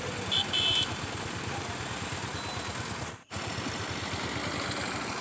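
Motorcycle engine idling at a standstill: a steady, low, even beat. Two short high beeps sound about a second in, and the sound cuts out briefly about three and a half seconds in.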